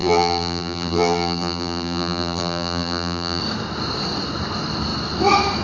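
Dogs barking faintly: two short barks about a second apart, a pause of several seconds, then another bark near the end.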